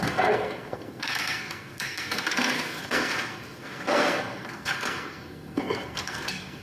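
Coffee bean bags crinkling and rustling as they are handled and pulled from a kitchen cabinet, with a run of clicks and knocks of items on the shelf; the sharpest knock comes about three and a half seconds in.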